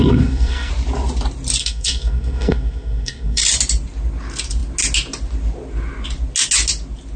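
Metal weapons being handled and set down on a table: a dull knock at the start as a revolver is laid down, then scattered sharp metallic clicks and clinks from knives and brass knuckles, the loudest cluster near the end.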